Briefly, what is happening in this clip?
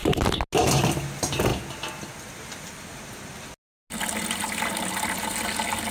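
Tap water running onto screw peppers in a steel bowl as they are washed, in several short takes.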